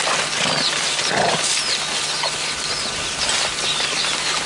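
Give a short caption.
Przewalski's horses drinking at a waterhole: soft small sounds of drinking and shifting hooves.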